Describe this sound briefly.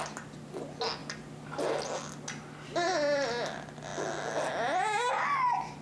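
A baby nearly six months old babbling: a few short, high-pitched vocal sounds that glide up and down.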